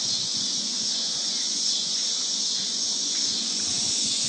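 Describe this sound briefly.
Steady high-pitched chorus of insects, with a few faint short chirps.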